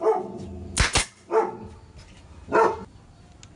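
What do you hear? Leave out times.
Nail gun firing into the wooden hooks of a coat rack: a series of sharp single shots, often in quick pairs, with a dog barking between them.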